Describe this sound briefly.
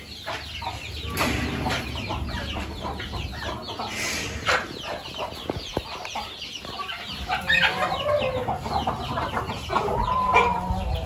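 A flock of country chickens, Kadaknath and Aseel breeds, clucking in a shed.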